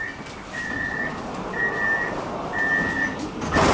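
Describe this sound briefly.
Tram door-closing warning.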